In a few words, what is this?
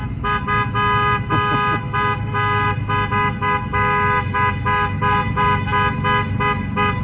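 vehicle horn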